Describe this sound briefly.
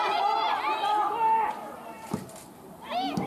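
Women footballers shouting and calling to each other across the pitch during open play, the voices high and overlapping.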